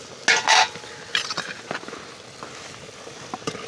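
Metal spoon knocking and scraping against a steel cooking pot as meat is stirred, with two loud clinks about half a second in and lighter knocks after.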